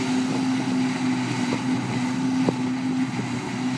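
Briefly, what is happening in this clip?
John Deere tractor engine running close by as it pulls a silage trailer away.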